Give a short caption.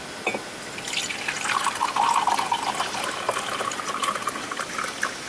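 Tea being made.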